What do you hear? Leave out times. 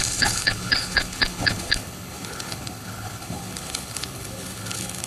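Egg-topped instant noodles faintly sizzling in a frying pan.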